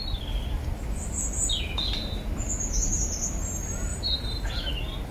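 Wild songbirds singing and calling in a string of short high-pitched phrases, some very high and thin, over a steady low background rumble.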